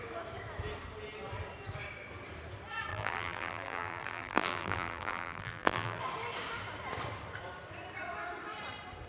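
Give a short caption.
Indistinct voices echoing in a large sports hall, with scattered sharp knocks of badminton rackets striking shuttlecocks.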